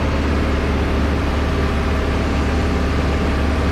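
Piper J-3 Cub's engine and propeller running steadily under power, with air rushing past, heard inside the cockpit.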